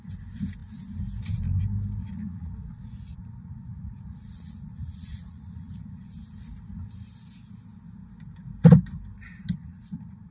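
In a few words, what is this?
vehicle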